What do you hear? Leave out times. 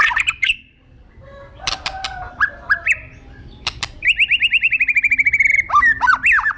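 White-rumped shama singing in bursts: short rising whistled notes mixed with rapid harsh clicking 'tạch' calls and a few buzzy rattles, with brief pauses between phrases.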